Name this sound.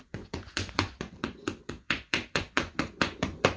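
cat patting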